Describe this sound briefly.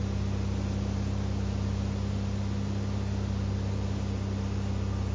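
Cessna 210's six-cylinder piston engine and propeller droning steadily inside the cockpit on final approach to landing.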